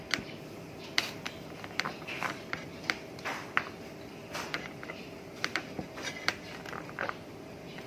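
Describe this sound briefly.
Serving tongs tapping and scraping against a plate and a metal tray as spaghetti is dished out: a scattering of light, irregular clicks over a faint steady hum.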